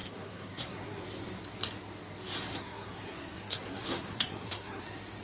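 Eating by hand from a steel plate: about eight scattered sharp clicks and short smacks, from fingers working the food on the plate and the mouth chewing, over a faint steady hum.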